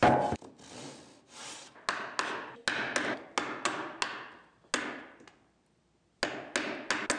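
Wood chisel chopping a rabbet into the end of a softwood 2x4: a series of sharp knocks and cracks as chips split away. The loudest knock comes just after the start, and there is a brief pause a little past the middle.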